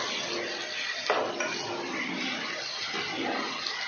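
Wooden spatula stirring cut brinjal pieces in a nonstick kadai over a steady frying hiss, with scattered knocks against the pan, the sharpest about one and a half seconds in.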